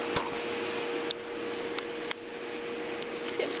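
Gold 'N Hot standing hooded hair dryer's blower running with a steady hum and a single steady tone, with a few sharp clicks from its setting dials being handled.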